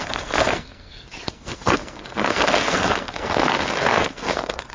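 Nylon fabric rustling and crinkling in bursts as a blue stuff sack and rolled fabric bundle are handled and rolled up, with a short lull broken by a single sharp click about two seconds in.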